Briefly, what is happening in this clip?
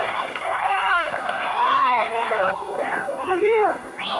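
Many overlapping voices of children and adults shouting and calling out on a youth football field.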